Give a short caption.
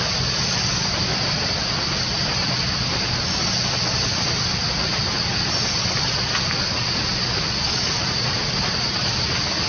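Steady high-pitched drone of insects in the forest canopy.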